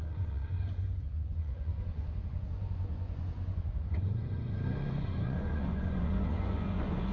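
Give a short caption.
Off-road vehicle's engine running as it drives along a rough dirt trail, a steady low drone under road and wind noise.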